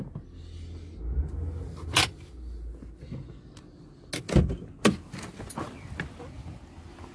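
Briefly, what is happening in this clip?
Sharp clicks and low thuds of a car door being opened and someone climbing out.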